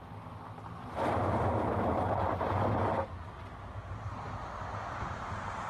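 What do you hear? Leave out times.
Pickup truck engine idling.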